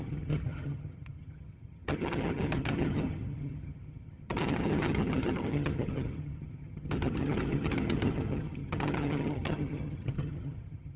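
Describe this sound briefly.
Aerial fireworks bursting overhead in rapid volleys.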